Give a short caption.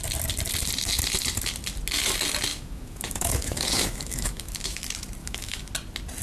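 A knife cutting and carving a bar of very dry, hard soap close to the microphone.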